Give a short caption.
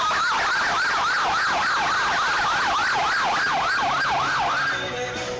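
Police motorcycle siren.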